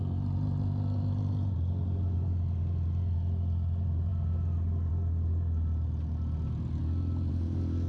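Motorcycle engines ticking over at low road speed, the rider's Rusi Sigma 250 and a Suzuki 1000 cc close ahead, making a deep, steady drone. A slight rise in pitch comes near the end.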